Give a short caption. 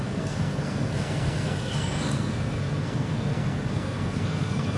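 Singapore MRT Circle Line train starting off from the station.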